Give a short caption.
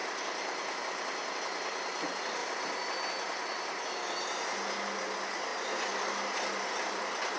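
Heavy truck engine running steadily at idle.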